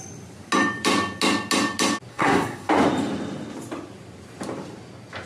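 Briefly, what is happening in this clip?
Hammer striking metal in irregular blows, each leaving a short metallic ring.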